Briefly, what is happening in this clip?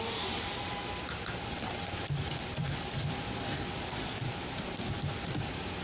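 Typing on a computer keyboard.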